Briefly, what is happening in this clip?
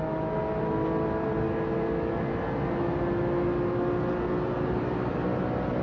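Porsche 997 GT3 RS Mk2's flat-six engine heard from inside the cabin at full throttle.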